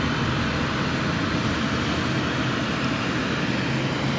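Car air-conditioning blower running steadily inside the car's cabin, a constant rushing hum.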